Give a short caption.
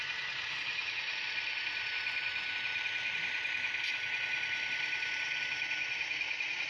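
Kato AC4400CW model diesel locomotive running along the layout track, its electric motor whining and its wheels rattling on the rails.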